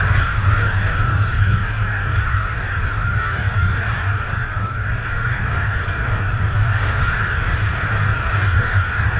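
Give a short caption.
Steady rush of airflow over the microphone of a camera carried on a paraglider in flight, a low rumbling buffet under a hiss.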